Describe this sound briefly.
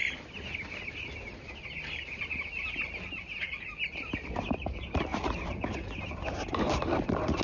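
A flock of young chicks peeping continuously in quick, short calls.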